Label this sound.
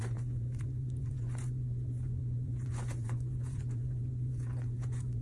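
guinea pig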